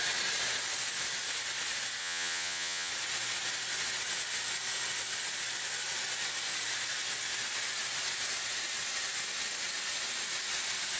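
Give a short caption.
Steady, loud mechanical hiss with a thin high whine running through it, typical of machine-shop equipment running.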